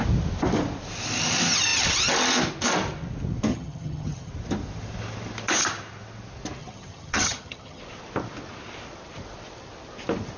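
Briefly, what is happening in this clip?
Pneumatic brad nailer fastening plywood sheeting.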